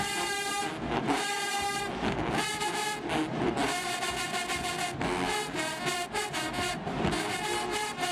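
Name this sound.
marching band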